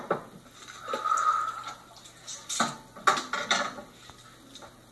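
Kitchen clatter: a glass, cups and utensils being handled and set down on a counter, with several sharp clinks and knocks, most of them at the start and again about three seconds in.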